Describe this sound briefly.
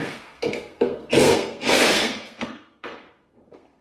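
Cordless 20V impact driver working bolts loose on a front-load washing machine's tub, in a series of short trigger bursts.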